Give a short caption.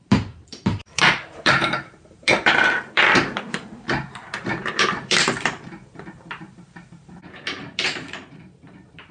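Wooden blocks, dominoes and balls of a homemade chain-reaction machine clattering.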